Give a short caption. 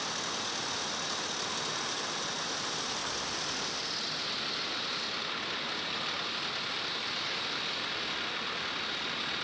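Loud, steady din of a can conveyor line: aluminium beverage cans rattling against each other and the metal guides, over machinery noise, with a thin high whine throughout.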